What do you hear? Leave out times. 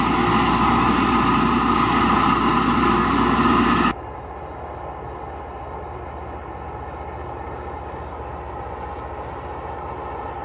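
Loram rail grinder train running close by: a loud, steady machinery din with several steady tones.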